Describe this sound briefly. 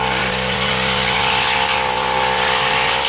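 Backpack brush cutter's engine running at cutting speed while its spinning head slashes through thick weeds and grass. The engine note holds steady under a hiss of shredded vegetation that swells and fades with each sweep.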